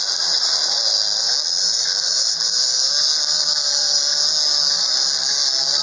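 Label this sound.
dirt bike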